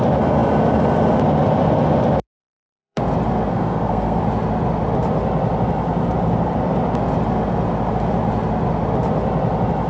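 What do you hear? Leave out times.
Steady road and engine noise inside the cabin of a sound-deadened Mazda BT-50 ute cruising at highway speeds, with two brief silent breaks where one recording cuts to the next.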